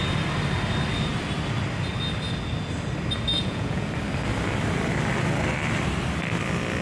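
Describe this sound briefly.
Steady road traffic: motor scooters and cars running past on a busy street.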